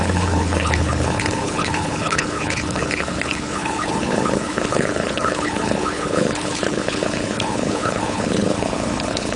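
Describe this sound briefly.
Ginger-and-white domestic cat chewing and tearing at blades of grass, with many short crisp clicks, over a steady purr.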